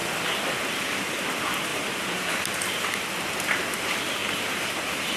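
Steady rain hiss with a few scattered sharp ticks, the loudest about two and a half seconds in.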